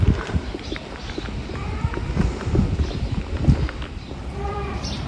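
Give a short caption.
Footsteps on a cobblestone path.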